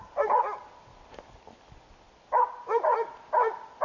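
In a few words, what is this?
dog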